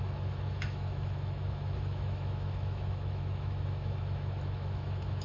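A steady low mechanical hum, with one light click a little under a second in.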